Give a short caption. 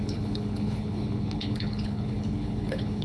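A spatula stirring vinegar, sugar and salt pickling liquid in a stainless steel pot to dissolve the sugar.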